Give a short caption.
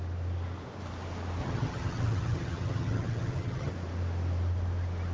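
Fighter jet engine roar at an air show: a loud, steady low rumble that dips briefly a few times.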